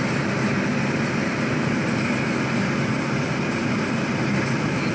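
Steady running noise of a car driving, heard from inside the cabin.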